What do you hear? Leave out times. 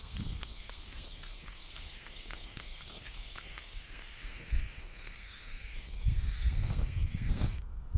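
Aerosol spray paint can spraying in long steady hisses.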